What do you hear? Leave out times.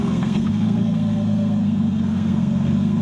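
Off-road 4x4 vehicle's engine running steadily.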